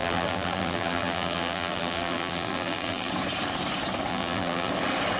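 Light helicopter hovering close to the ground: steady engine and rotor noise with a thin, high, steady whine over it.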